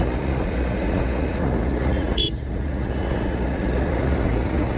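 220 cc motorcycle riding at road speed, its engine running under heavy wind rush on the microphone. One short vehicle horn toot sounds about two and a half seconds in.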